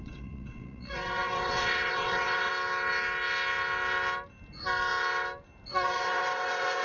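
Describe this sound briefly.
Diesel-hauled grain train approaching and passing.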